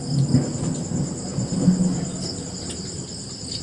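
Night insects trilling in a steady, high-pitched chorus, with a faint low murmur beneath it for the first two seconds.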